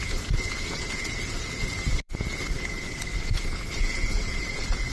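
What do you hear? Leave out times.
Sliced hot dogs and spaghetti sauce sizzling in hot oil in a wok: a steady crackling fry with small pops, over a steady high-pitched whine.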